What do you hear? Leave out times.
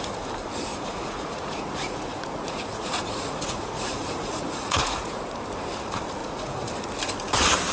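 A small shovel digging and scraping packed snow to free a bicycle's front wheel stuck in deep snow: irregular scrapes, crunches and knocks.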